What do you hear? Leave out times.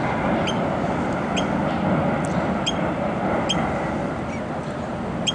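Kayak paddling on calm water: a steady wash of water with drips and small splashes from the paddle blades.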